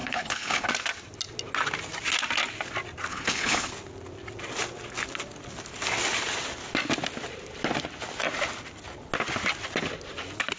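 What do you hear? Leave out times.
Machete chopping and whittling bamboo: a long run of sharp cracks and knocks at an uneven pace, with stretches of dry crackling between the strokes.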